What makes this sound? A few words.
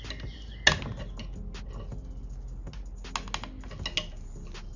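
hammer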